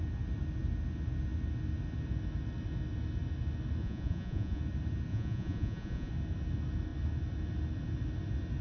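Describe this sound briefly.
Steady low roar of a Boeing 737-700's CFM56-7B turbofan engines heard inside the passenger cabin during the climb after takeoff.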